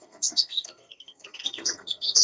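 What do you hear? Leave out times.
Small cage finches chirping in short, high, scattered calls.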